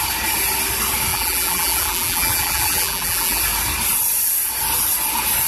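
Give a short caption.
Large band sawmill running and sawing through a big mango log.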